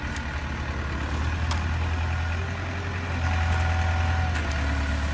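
Heavy diesel engine sound of a wheel loader running steadily, getting louder about three and a half seconds in, with a couple of faint clicks.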